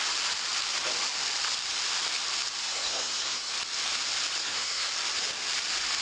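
Chicken and vegetables sizzling in a pot as a steady hiss while they fry in oil, with a wooden spoon stirring them and now and then scraping against the pot.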